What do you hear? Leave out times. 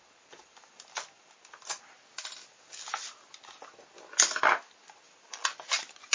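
A small screwdriver undoing screws and the plastic case of a sound-activated LED light being handled and pried open: scattered clicks, light scrapes and small knocks on a wooden tabletop.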